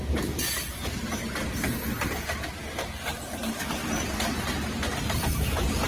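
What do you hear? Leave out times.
A freight train of loaded tank cars rolling past close by: a steady rumble of steel wheels on the rails, with the clack of wheels over rail joints.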